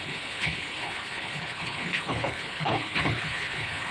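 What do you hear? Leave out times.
Pieces of raw chicken being dropped into a steel pot of masala, with a few sharp clinks and knocks of the spoon and pieces against the steel over a steady hiss from the stove.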